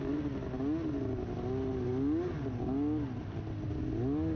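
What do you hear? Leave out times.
A 2009 Arctic Cat Crossfire 1000 snowmobile's two-stroke twin engine running under way through a loud GGB aftermarket exhaust can. The revs rise and fall again and again with the throttle.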